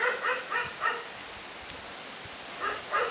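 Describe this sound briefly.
Steady hiss of typhoon wind and rain. Over it, an animal calls in two short runs of three or four calls.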